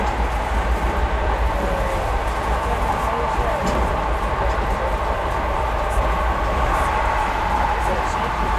Ingemundebo, Emmaboda, Sverige - Train interieur with open window.
Train interieur with open window. Zoom H6. Øivind Weingaarde.